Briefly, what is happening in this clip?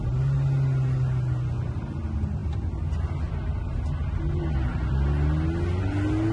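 Car engine heard from inside the cabin, revving up and down as the car slides on snow; its pitch rises and falls several times.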